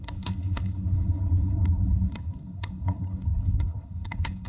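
Wood-fired rocket stove burning: the low, steady rumble of its draft, the characteristic rocket-stove sound, with irregular sharp crackles and pops from the burning sticks in the feed tube.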